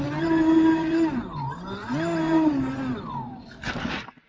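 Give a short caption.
Brushless electric motor and propeller of a ZOHD Talon GT Rebel fixed-wing, heard from its onboard camera, whining with its pitch rising and falling as the throttle changes.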